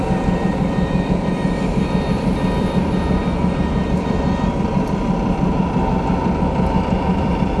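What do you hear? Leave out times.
A large passenger ferry's onboard machinery running: a loud, steady low hum with a few constant tones over it and no change in pace.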